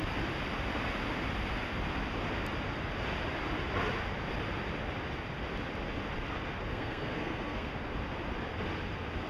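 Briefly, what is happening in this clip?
Autorack freight cars rolling past on the track: a steady, even rumble of steel wheels on rail that holds throughout.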